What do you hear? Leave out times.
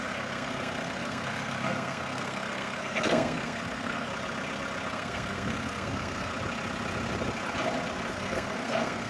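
Compact tractor's engine running steadily.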